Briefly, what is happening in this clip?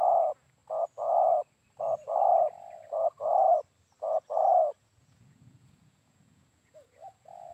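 Spotted dove cooing: a run of about nine short coo notes.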